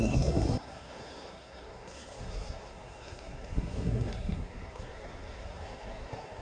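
Wind buffeting the microphone, a dense rumbling noise that cuts off abruptly about half a second in. Quieter open-air sound follows, with a soft low rustle around three and a half seconds in.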